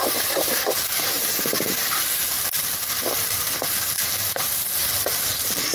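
Chopped onions and tomatoes sizzling in hot oil in a black kadai, a steady hiss, while a metal spatula stirs them with occasional scraping clicks against the pan.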